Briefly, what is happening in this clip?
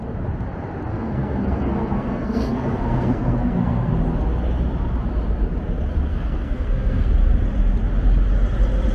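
Road traffic on a town street: cars driving past, with a steady low rumble.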